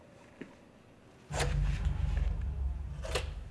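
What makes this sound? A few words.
thud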